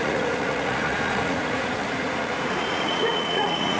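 Diesel engine of a JCB backhoe loader running steadily at the excavation site.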